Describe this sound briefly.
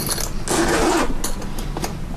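Zipper of a Veto Pro Pac MC tool bag being pulled open.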